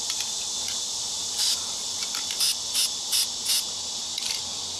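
Aerosol spray-paint can let off in a series of short hisses, about six quick spritzes, over a steady chorus of insects.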